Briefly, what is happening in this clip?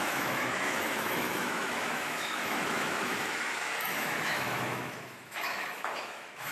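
Electric angle grinder cutting into water-damaged ceiling plaster, running loud and steady.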